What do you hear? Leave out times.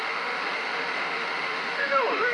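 Galaxy CB radio receiver putting out steady static hiss on an open channel.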